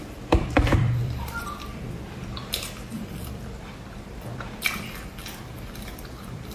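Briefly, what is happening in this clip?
Close-up eating and drinking sounds: sipping and slurping a thick liquid from a ceramic bowl, a spoon clicking against the bowl, and chewing pastry, as small scattered clicks and wet mouth noises.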